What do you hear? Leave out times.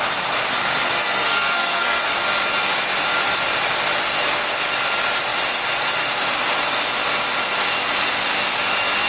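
Cork sawing machine running.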